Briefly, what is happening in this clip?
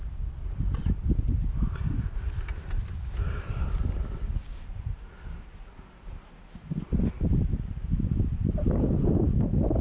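Wind buffeting the camera's microphone in gusts.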